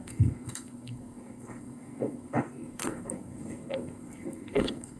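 A few faint, separate clicks and taps of fingers handling a disassembled smartphone's frame, board and ribbon-cable connector. The sharpest click comes about three seconds in.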